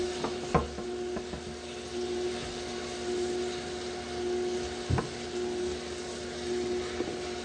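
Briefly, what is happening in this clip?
KitchenAid multicooker's stir tower running with a steady motor hum as its paddle sweeps diced onion, meat and green pepper through hot oil, which sizzles throughout. A few sharp knocks come through.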